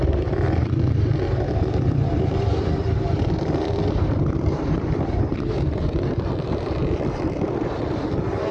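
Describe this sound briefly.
Dirt bike engines running on the move, the nearest engine's pitch wavering up and down with the throttle over a low, rough rumble.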